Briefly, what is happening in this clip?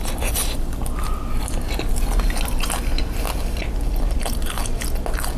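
Close-miked biting and chewing of pizza: repeated crisp crunches and wet mouth clicks.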